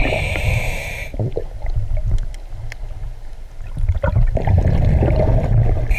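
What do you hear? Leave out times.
Small waves slapping and splashing against a camera held at the water's surface, in uneven sloshes and knocks.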